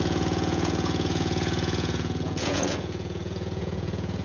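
Gravely 8163-B garden tractor's Onan twin-cylinder engine running steadily after a clutch repair. A brief scraping knock comes just before three seconds in, after which the engine sounds a little quieter.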